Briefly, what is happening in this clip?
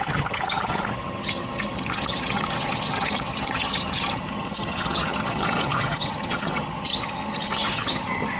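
Diluted rooting-hormone solution poured in a thin stream from a plastic jug onto soaked coir potting mix, trickling and splattering with irregular drips.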